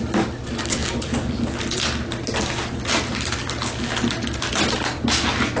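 Grocery packages being handled and set down on a wooden table: irregular taps and knocks with crinkling plastic packaging, over a low steady hum.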